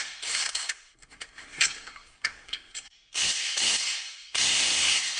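Cordless impact wrench hammering in bursts, loosening the long 18 mm bolts of a Mazda Miata's power plant frame: a short burst at the start, a couple of seconds of light clicking, then two short bursts and a longer, loud one near the end. Really hard on the ears.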